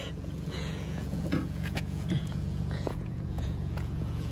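Car engine idling, heard from inside the cabin as a steady low hum, with a few light clicks and knocks of handling inside the car.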